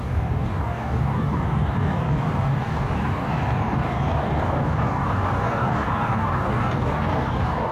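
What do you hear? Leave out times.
1969 Dodge Charger's V8 engine and exhaust running at low revs with a deep, steady note.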